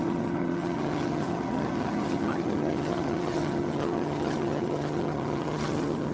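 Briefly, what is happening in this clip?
Outboard motor of a small open boat running steadily at cruising speed, with water and wind rushing past.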